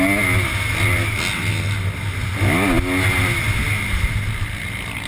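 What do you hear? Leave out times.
Motocross dirt bike engine heard on board, revving up hard and dropping back again and again as the rider accelerates, shifts and backs off for the track, over a steady rushing noise.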